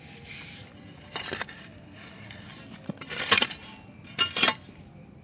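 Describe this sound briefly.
Loose soil being scraped and pushed into a small grave with a hand tool, in several short scrapes.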